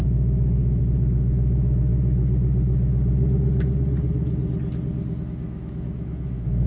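2018 Mustang GT's 5.0-litre Coyote V8 rumbling at low speed through an X-pipe resonator delete on its active exhaust, a deep and loud tone heard from inside the cabin with the windows down. Its level dips about four and a half seconds in and comes back up near the end.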